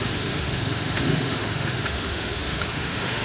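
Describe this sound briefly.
Steady low rumble of a motor vehicle engine running.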